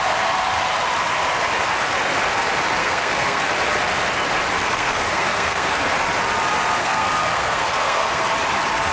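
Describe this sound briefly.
Large audience applauding steadily, with faint cheering voices in the crowd.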